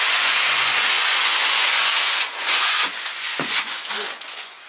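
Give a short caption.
Urethane foam case sliding up out of a close-fitting cardboard box.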